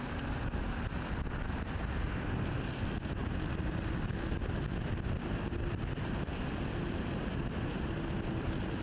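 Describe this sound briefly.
Wind rushing over the microphone, with tyre noise from a Silenzio 45 electric scooter riding on asphalt: a loud, steady rumble.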